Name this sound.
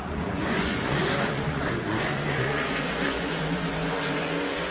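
monster truck engine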